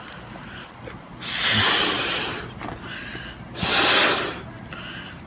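A person blowing into a rubber balloon to inflate it: two long breaths of rushing air, the second shorter than the first.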